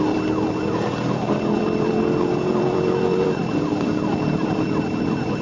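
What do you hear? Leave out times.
Police car siren cycling fast through repeated pitch sweeps, heard from inside the patrol car, under the engine accelerating hard.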